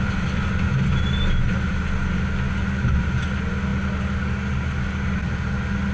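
Tractor engine running steadily under way, heard from inside the cab as a low drone with a faint steady whine above it. Two short knocks about one and a half and three seconds in.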